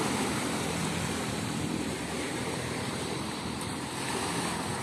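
Sea surf washing onto a beach, a steady rushing noise.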